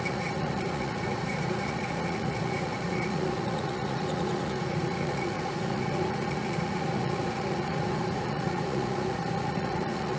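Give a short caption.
Metal lathe running steadily with a workpiece spinning in the chuck.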